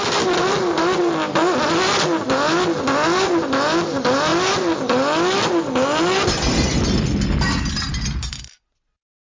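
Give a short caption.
Opel Corsa OPC 1.6 turbo four-cylinder under hard acceleration, heard from inside the cabin with its exhaust valve open.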